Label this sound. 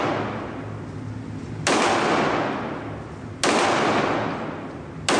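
handgun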